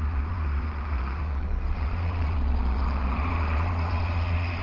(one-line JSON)
{"title": "Austin, N Congress Avenue, Bus Stop", "date": "2011-11-11 18:50:00", "description": "USA, Texas, Austin, Bus Stop, Bus, Crossroad, Road traffic, Binaural", "latitude": "30.27", "longitude": "-97.74", "altitude": "157", "timezone": "America/Chicago"}